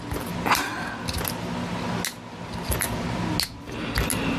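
Sharp metallic clicks, about five at irregular intervals, as the magnet rotor, shaft and end bell of a disassembled brushless RC car motor are handled and knock against each other.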